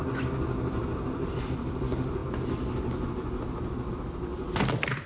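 Film soundtrack: a dense, steady low rumbling drone with several held tones, broken about four and a half seconds in by one loud, sudden crash-like noise, after which it falls much quieter.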